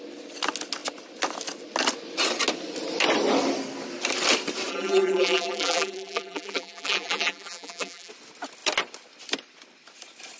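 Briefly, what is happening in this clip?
Demolition debris being pulled apart and thrown down: wooden boards, broken corrugated asbestos-cement roof sheets and bricks clattering and knocking, with sharp knocks throughout and rustling, scraping stretches.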